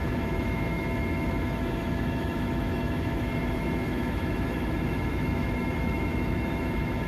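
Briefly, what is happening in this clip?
Helicopter in cruising flight heard from inside the cabin: a loud steady drone of engine and rotor, with several constant whining tones above it.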